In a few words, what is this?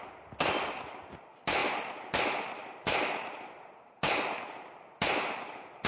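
pistol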